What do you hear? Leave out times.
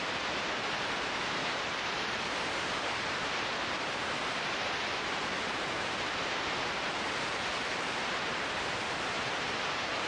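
Loud, steady hiss with no other sound, unchanged across the picture's cuts: the empty sound track of a silent home-movie film transfer.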